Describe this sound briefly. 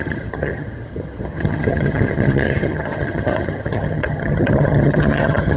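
A paintball player's own movement as he leaves cover and runs.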